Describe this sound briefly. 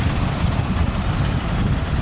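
Steady roar of wind buffeting the microphone and heavy surf breaking, with the engines of motorised outrigger fishing boats running underneath.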